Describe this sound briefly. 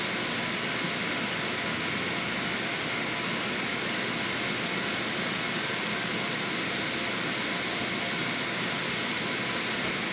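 Steady rushing of an electric blower fan running continuously to keep an inflatable slide inflated, with a faint steady hum in it.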